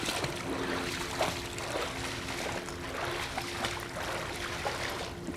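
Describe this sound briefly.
Swimming-pool water trickling and lapping, with many small irregular splashes, over a faint steady low hum.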